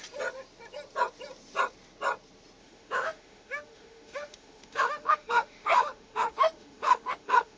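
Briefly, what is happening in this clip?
Herding dogs barking repeatedly.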